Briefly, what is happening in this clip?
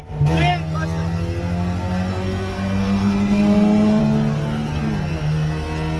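Car engines droning at motorway speed, heard from inside a 1990s Honda Civic's cabin. The engine note climbs and drops a couple of times as the throttle changes, over road and wind noise.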